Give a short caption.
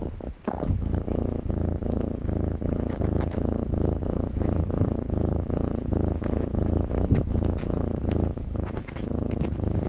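Kitten purring while being stroked by hand: a steady, rapid low rumble that breaks off briefly a few times.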